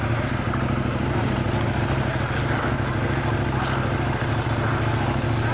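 Motorcycle engine idling steadily at an even, low pitch.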